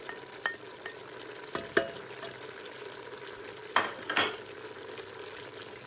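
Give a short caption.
Seasoned beef sizzling in an aluminium pressure-cooker pot, with a wooden spoon stirring in chopped vegetables.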